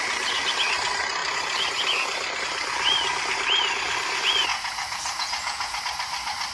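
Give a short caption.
Small electric motor and gearbox of a homemade toy tractor running under load, a steady whir with a fast rattle as it pulls a tanker trailer through sand.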